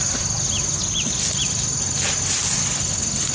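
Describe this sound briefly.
Steady high-pitched drone of insects.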